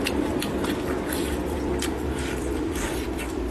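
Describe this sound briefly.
Eating from a bowl with chopsticks: many sharp clicks and scrapes of the chopsticks against the bowl, along with the sounds of chewing.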